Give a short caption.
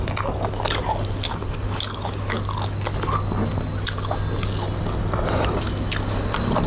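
Close-miked chewing and mouth sounds of two people eating rice with fish and chicken curry by hand, with many small wet clicks and smacks, over a steady low hum.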